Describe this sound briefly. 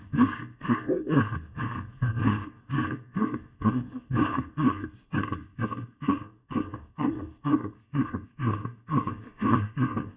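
A man's laughter played back slowed down.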